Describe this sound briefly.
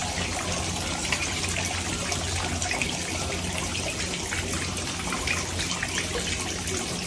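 Rainwater trickling and dripping down a cup-style rain chain, a continuous wash of water with many small drip ticks over a steady low hum.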